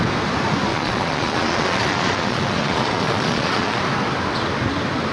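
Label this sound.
traffic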